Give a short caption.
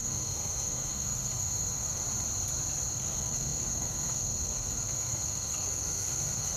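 Steady, unbroken insect chorus, a cricket-like high drone.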